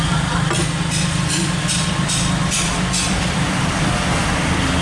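A steady low motor hum. Over it, for the first three seconds, comes a quick run of about eight light ticks, a little over two a second.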